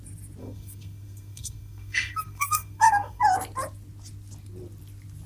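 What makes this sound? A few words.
puppy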